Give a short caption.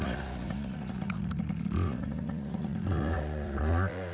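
MBK 103 MVL moped's tuned 50cc two-stroke engine with an MR expansion-chamber exhaust pulling away and riding. Its revs rise and fall again and again.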